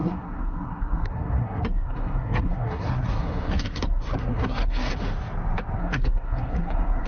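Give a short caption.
A plastic pry tool scraping and clicking against the hard plastic of a truck's center console as the panel's clips are pried at, with many irregular clicks and scrapes over a steady low rumble.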